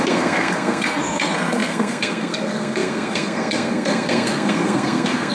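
Rubber glove rubbing a puppy's fur inside a plastic bucket, a steady scraping rustle with irregular light clicks.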